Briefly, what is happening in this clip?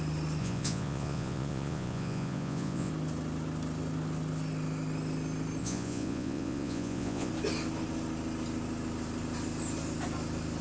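Bus engine and drivetrain heard from inside the passenger saloon.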